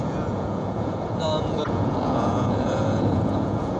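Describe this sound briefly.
Several voices reciting psalm verses together in chant, too blurred for the words to come through, over a steady low background hum.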